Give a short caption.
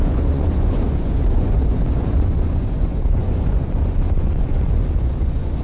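Wind rushing over the microphone of a moving motorcycle, a steady low rumble, with the Royal Enfield Meteor 350's single-cylinder engine running faintly underneath.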